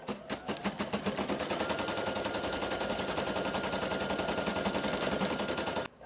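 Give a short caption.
Brother PE800 embroidery machine stitching: a fast, steady needle clatter with a thin whine.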